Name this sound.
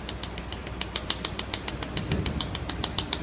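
laser welder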